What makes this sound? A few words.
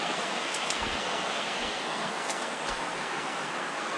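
river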